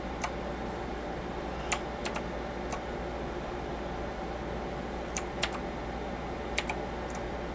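EagleTec KG010 mechanical keyboard with clicky blue switches, keys pressed one at a time: about ten sharp clicks spread unevenly, over a steady low background hum.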